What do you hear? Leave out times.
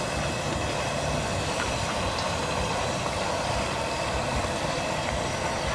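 Squid deep-frying in a large wok of hot oil: a steady sizzle and bubbling, with a few sharp clicks of the metal ladle against the wok.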